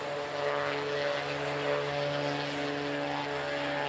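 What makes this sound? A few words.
propeller aircraft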